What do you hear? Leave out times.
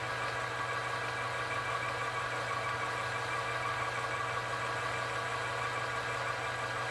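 Manual lathe running at a steady speed, with a constant low hum and a steady higher whine from the spindle drive, while a high-speed steel tool bit turns the spinning workpiece.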